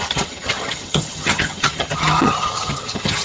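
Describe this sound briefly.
A handful of sharp slaps and taps at irregular intervals: a hand swatting at mosquitoes on bare legs.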